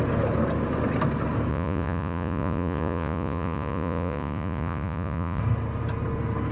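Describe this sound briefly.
Tractor engine running steadily under load while pulling a reversible plough, heard from inside the cab, with scattered clicks and knocks from the plough working through the soil.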